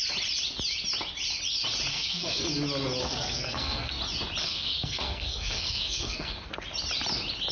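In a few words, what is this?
animal calls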